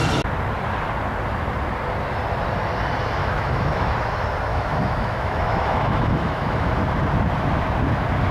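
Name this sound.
jet engine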